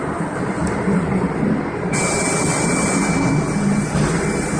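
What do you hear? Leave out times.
Cabin noise inside an electric bus.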